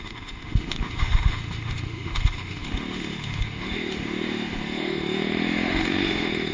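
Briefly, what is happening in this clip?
Dirt bike engine running under way.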